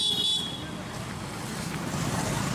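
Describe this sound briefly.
Street traffic with a motorcycle engine running.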